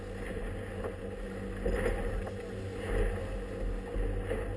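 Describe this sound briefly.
Motorboat engine running with a steady drone as the boat travels through choppy water, with occasional thumps of the hull meeting the chop.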